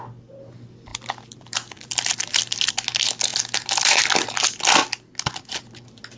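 Trading card pack's shiny wrapper being torn open and crinkled by hand. It starts with a few small crackles, then a dense run of sharp crinkling that is loudest a little past the middle.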